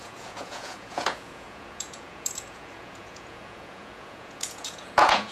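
Small brass nuts and a brass rod clinking as the nuts are worked loose by hand: a scattering of light metallic clicks, with a louder clack near the end.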